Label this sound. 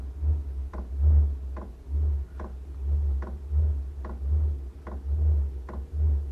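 diesel heater pump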